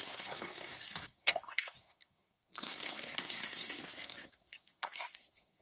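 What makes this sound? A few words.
pouring milk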